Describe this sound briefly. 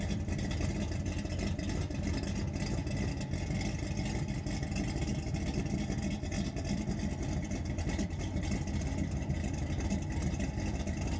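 Dual exhaust of a 1933 Chevrolet running steadily at a constant engine speed, heard close at the tailpipes.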